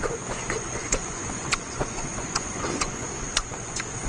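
Wet chewing and lip-smacking from eating rice and curry by hand, heard as short sharp smacks every half second or so. A steady high-pitched insect drone, like crickets, runs underneath.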